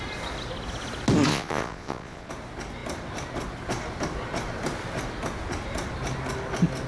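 Punches landing on a free-standing punching bag: two hard thuds about a second in, a smaller one just after, then a run of light ticks and one more knock near the end.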